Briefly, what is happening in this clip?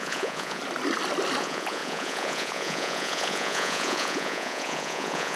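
River water rushing through a small riffle around an inflatable kayak, with frequent small splashes against the hull and paddle.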